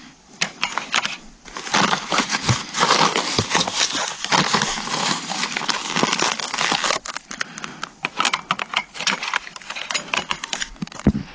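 A plastic blister pack of AA batteries being torn open and crinkled, with sharp clicks and snaps from handling batteries in a trail camera's battery compartment. The clicks cluster about a second in and again over the last few seconds, with the crinkling of the packaging in between.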